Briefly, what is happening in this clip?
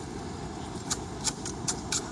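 Aerosol spray paint can being shaken.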